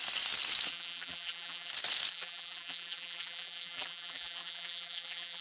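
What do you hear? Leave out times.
Chicken pieces sizzling in a ridged grill pan over campfire embers: a steady frying hiss dotted with small pops and crackles, with the pieces now and then stirred and turned with a fork.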